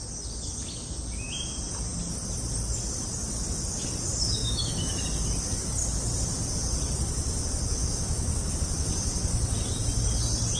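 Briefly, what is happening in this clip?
Forest ambience.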